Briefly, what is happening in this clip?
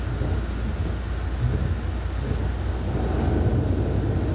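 Volvo coach running at speed in heavy rain.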